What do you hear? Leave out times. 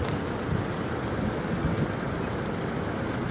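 Steady outdoor street noise: an even, broad rumble and hiss with no distinct event.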